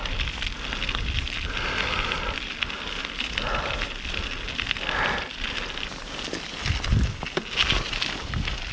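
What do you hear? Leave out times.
Mountain bike being ridden, heard from the bike-mounted camera: a steady crackling noise of tyres and wind, with irregular low thuds from bumps in the trail.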